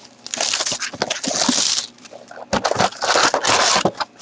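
Clear plastic shrink-wrap crinkling and tearing as it is pulled off a cardboard hobby box of hockey cards, followed by the box's cardboard top being opened. The sound comes in irregular crackling bursts, loudest about three to four seconds in.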